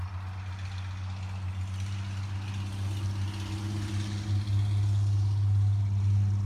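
A low, steady engine hum that grows louder about four and a half seconds in.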